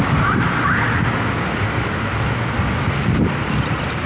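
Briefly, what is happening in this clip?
Wind buffeting the phone's microphone outdoors, with a few gusts that thump, and several short rising bird chirps.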